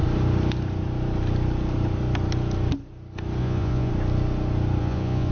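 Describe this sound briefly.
A steady low mechanical hum holding several even tones.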